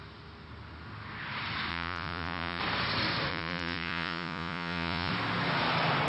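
Road traffic passing: a noisy rush with engine hum that swells and fades as vehicles go by, growing loudest near the end.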